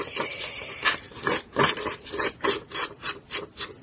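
Fingers pushing small paper scraps out of a freshly die-cut lace pattern in thin yellow paper: faint, irregular scratchy ticks and rubs, a few a second.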